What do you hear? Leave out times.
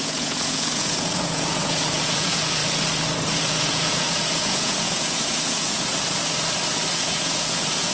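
Pressure washer running steadily while the 14-inch B.E. Whirlaway surface cleaner blasts water onto the concrete, a loud, even hiss of spray over the drone of the pump's engine.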